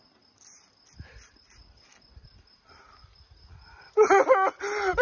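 About four seconds of faint quiet with a thin steady high whine, then a man's loud, wavering vocal cry that starts suddenly and runs to the end.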